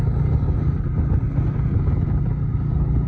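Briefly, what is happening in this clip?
Motorcycle engine running steadily as the bike is ridden.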